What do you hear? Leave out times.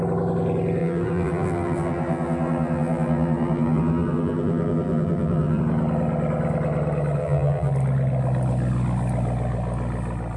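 Ford Mustang GT's V8 cold-started.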